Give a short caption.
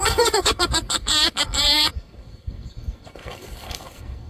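Spinning reel's drag buzzing as a hooked bass pulls line: a run of quick clicks.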